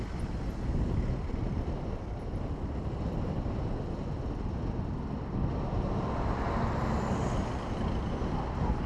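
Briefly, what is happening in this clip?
Road traffic heard from a moving bicycle on the shoulder, mixed with wind rushing on the camera microphone: a loud, steady, mostly low rush of noise.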